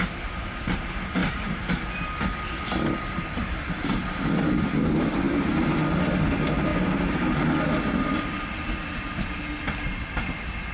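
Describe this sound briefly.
Siemens Taurus electric locomotive rolling slowly through the station pointwork, its wheels clicking and knocking irregularly over rail joints and switches.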